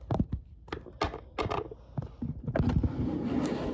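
Hard plastic toy figure being handled, giving a few sharp clicks and taps. A rustling hiss follows in the last second.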